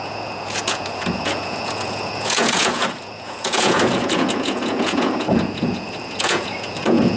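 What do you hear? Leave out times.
Sped-up sound of rotted plywood being pried off a steel trailer frame with a pry bar: a rapid run of cracks, knocks and scrapes of wood and metal.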